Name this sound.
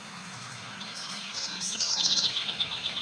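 bird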